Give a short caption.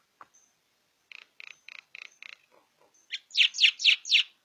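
Caged Javan myna (jalak kebo) calling: a run of five short notes.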